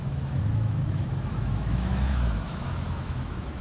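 A car driving past close by, its engine and tyre rumble swelling to a peak a little past halfway and then easing, over steady street traffic noise.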